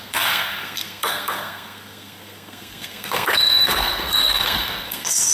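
Celluloid table-tennis ball clicking off bats and the table. First come a few single clicks about a second apart. Then, about three seconds in, a quick rally of hits starts, with the last sharp click near the end.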